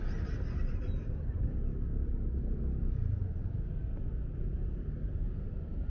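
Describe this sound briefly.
City street traffic: a steady low rumble of cars.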